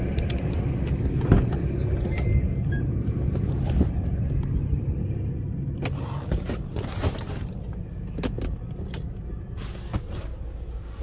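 Keys jangling and clicking as a Honda Element is unlocked and opened, then knocks, clatter and rustling as a backpack and gear go into the car. A steady low rumble lies under the first half and fades about halfway through.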